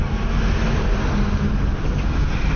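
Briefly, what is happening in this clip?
Steady low rumble of a heavy vehicle's engine and tyres on a concrete road, heard through an open side window.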